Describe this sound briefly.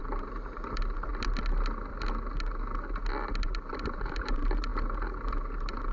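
Movement noise of a camera carried fast along a forest dirt path.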